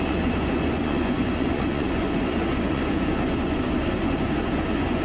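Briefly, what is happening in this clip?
Helicopter in flight heard from inside the cabin.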